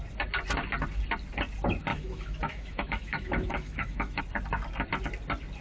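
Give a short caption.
Doves pecking seed from a plastic feeder tray.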